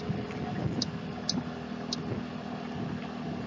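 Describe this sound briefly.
Small motorbike engine running steadily while riding at low speed, heard from the bike's onboard camera.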